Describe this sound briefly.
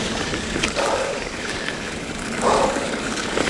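GT Aggressor Pro hardtail mountain bike ridden over a dirt singletrack: tyre noise on the dirt with rattling and sharp knocks as the bike goes over bumps.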